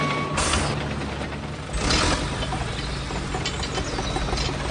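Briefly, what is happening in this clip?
Small motor running steadily with a mechanical rattle.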